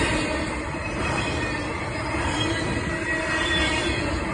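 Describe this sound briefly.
Double-stack intermodal freight cars rolling past at track level: a steady rumble of wheels on rail, with high-pitched, wavering wheel squeal throughout.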